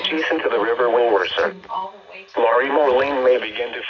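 A weather radio receiver reading out a flood warning through its small speaker, with a short pause about halfway.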